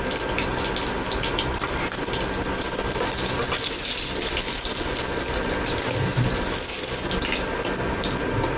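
Hot oil sizzling and crackling in a kadai around pieces of fried katla fish as they are lifted out with a metal spatula. The sizzle swells about three and a half seconds in and again about six and a half seconds in.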